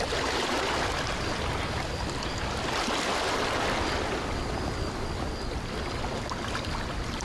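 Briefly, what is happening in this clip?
Ocean surf.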